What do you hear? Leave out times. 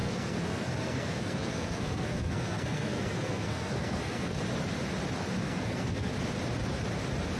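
Mountain river rushing over rocks and rapids: a steady, unbroken roar of water.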